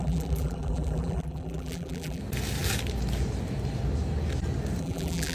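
Dry seaweed on a triangle kimbap crackling and crunching, in two short bursts: about two and a half seconds in and again near the end as it is bitten into. A steady low rumble lies underneath.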